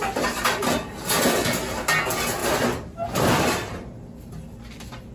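Kitchen clatter: a run of knocks and taps of a utensil against cookware, with a louder, noisier burst about three and a half seconds in, then quieter.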